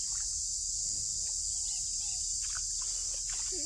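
Steady, high-pitched drone of insects chirring without a break, with faint voices murmuring underneath.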